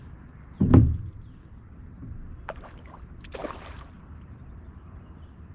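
Water splashing and knocking as a hooked smallmouth bass fights at the surface beside a kayak: one loud thud about half a second in, then a few sharper splashes near the middle. Faint high chirps sound in the background.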